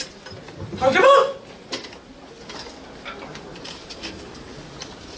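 A man's single short shout about half a second in, a martial-arts cry during a staff demonstration, followed by faint scattered taps and rustles.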